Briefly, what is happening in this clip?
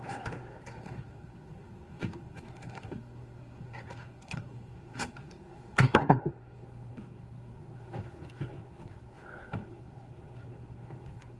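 Small metal hand tools clicking and scraping on a camera body: a small screwdriver working a tight inside screw, with pliers clamped on its shaft to turn it. The clicks are scattered and irregular.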